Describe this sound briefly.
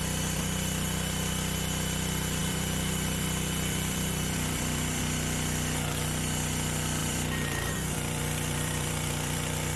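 Briggs & Stratton 6.5 HP petrol engine on an 18-ton hydraulic log splitter running steadily, its note shifting a few times as the ram works through logs.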